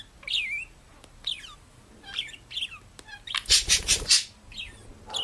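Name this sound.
budgerigar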